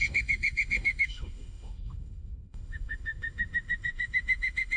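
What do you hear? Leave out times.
A hawk calling.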